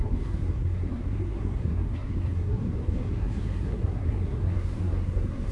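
Passenger boat under way: its engine drones steadily with a strong low hum, over the rush of water churning in the wake.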